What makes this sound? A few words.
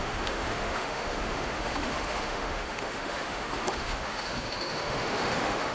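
sea waves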